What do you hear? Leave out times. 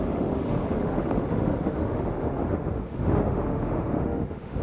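Wind buffeting the camera microphone over Atlantic surf washing onto a sandy beach.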